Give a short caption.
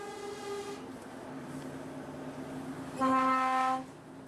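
Lorry air horn sounded in three loud blasts of one steady note.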